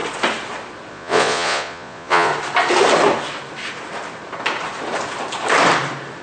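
Cardboard packaging and plastic wrap being handled and shifted on a table: several separate bursts of rustling and scraping, the loudest near the end.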